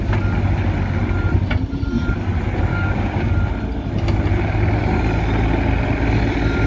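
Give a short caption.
2017 John Deere 30G mini excavator's 23 hp diesel engine running while the boom and arm are worked, its note shifting as the hydraulic load changes.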